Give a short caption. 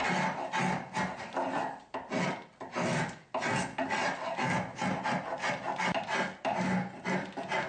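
Spokeshave cutting along a wooden wagon-wheel spoke, shaving it toward an oval section. A few separate knocks of wood being handled come first.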